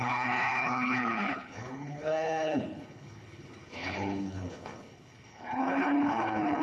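Cattle mooing: four long calls, each rising and then falling in pitch, the first and the last the loudest.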